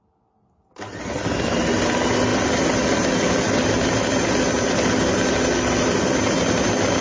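Electric mixer fitted with a dough hook switched on about half a second in, its motor running steadily with a high whine as it mixes flour, margarine and water into bread dough.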